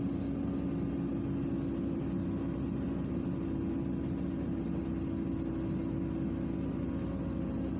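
Inside a LiAZ 5292.67 city bus cruising at steady speed: the engine and drivetrain run with a steady low hum over road and tyre noise.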